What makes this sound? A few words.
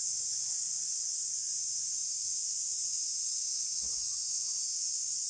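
insects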